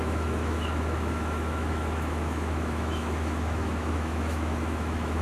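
A steady low mechanical hum under a constant hiss, with a faint steady tone above it.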